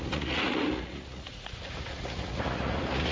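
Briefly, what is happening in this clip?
Wind buffeting an action camera's microphone during a snowboard run, a steady low rumble.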